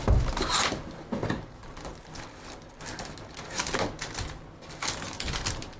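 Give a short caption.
Plastic wrapper and foil trading-card packs crinkling and tearing as a Panini Prizm football hobby box is unwrapped, opened and its packs pulled out and ripped open, with a few sharp knocks of the cardboard box on the table.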